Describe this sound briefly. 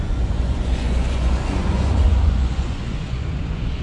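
Wind rumbling on the microphone over the hiss of a rain-wet street.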